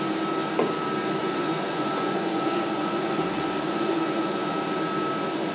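Steady machine hum with a constant high whine from a powered-up Fanuc M-6iB industrial robot and its controller, with a single sharp click about half a second in.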